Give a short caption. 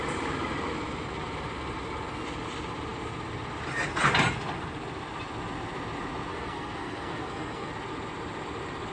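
CC206 diesel-electric locomotive's engine running steadily as it moves slowly up to a string of flat wagons.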